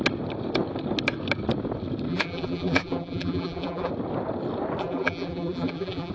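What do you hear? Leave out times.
Wind rushing over the microphone of a handlebar-mounted camera on a moving road bike, with steady tyre and road rumble and many scattered sharp clicks and rattles.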